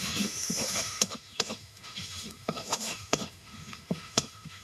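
A steel spatula stirs and scrapes in an iron kadai, clicking sharply against the metal several times at an uneven pace. The masala of onion, garlic and chilli and turmeric powder sizzles, most clearly in about the first second.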